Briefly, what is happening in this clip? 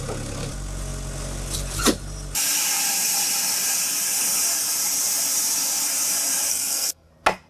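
A run of short, cut-together sounds.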